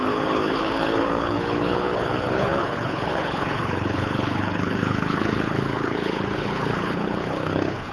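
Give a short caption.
A motor vehicle's engine rising in pitch as it accelerates.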